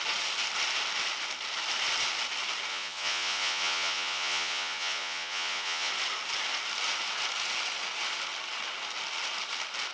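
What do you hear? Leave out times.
Wind-driven rain pelting a vehicle's windshield and roof, heard from inside the cab: a steady hiss with dense crackling ticks, swelling and easing a little with the gusts.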